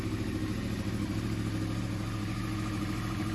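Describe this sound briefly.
A 2012 Yamaha R1's crossplane inline-four idling steadily through an Akrapovic exhaust, just after starting from cold.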